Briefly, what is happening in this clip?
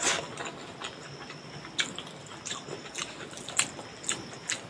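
Close-up mouth sounds of someone eating soft rice with cooked leafy greens and potato by hand: quiet chewing and wet lip smacks.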